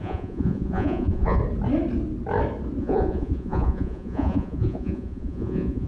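Domestic pigs grunting in a close-packed group, a run of short grunts coming about one or two a second, loudest a little before the middle.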